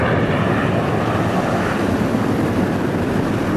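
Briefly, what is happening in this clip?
Saab 35 Draken's afterburning turbojet running in afterburner during a display pass: a steady, loud jet roar.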